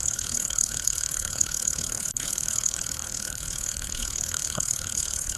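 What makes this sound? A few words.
fidget spinner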